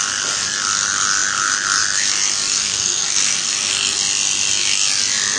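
Electric dog grooming clipper running steadily as its blade shaves a matted coat down close to the skin. Its tone shifts slightly about two seconds in.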